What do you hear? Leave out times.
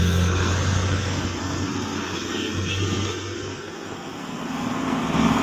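Heavy diesel trucks driving past close by, one after another, with engines running and tyre noise on the road.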